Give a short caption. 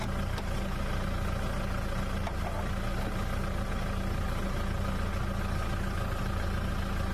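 Car engine idling steadily, heard close up in the open engine bay: an even low hum that does not change.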